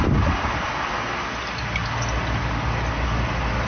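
Cleaning liquid poured from a plastic bottle into a shallow metal tray: a faint trickle and drips, with a low steady hum in the background.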